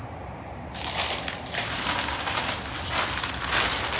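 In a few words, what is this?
plastic bag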